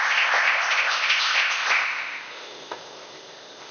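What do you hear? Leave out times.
Table tennis rallies: the ball clicks sharply off bats and table in two short exchanges.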